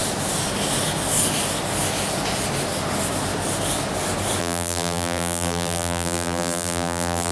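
A chalkboard eraser wiped briskly across a chalkboard, clearing chalk writing in a steady run of back-and-forth rubbing strokes.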